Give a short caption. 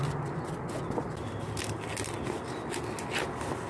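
Large fresh green leaves rustling and crackling in the hands as their stiff midribs are stripped off.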